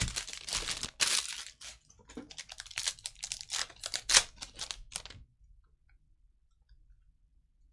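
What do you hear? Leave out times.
Shiny foil wrapper of a Panini Hoops Premium Stock basketball card pack being torn open and crinkled by hand.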